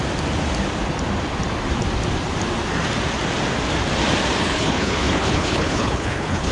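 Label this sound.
ocean waves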